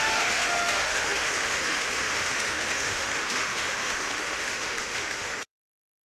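Canned crowd applause and cheering with a few whistles near the start, cutting off abruptly about five and a half seconds in.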